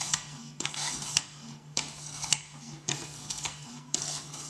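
Fine whetstone on a guided-rod knife sharpener scraping along a pocket knife's steel edge in five even strokes, about one a second, with a few sharp clicks among them. A steady low hum runs underneath.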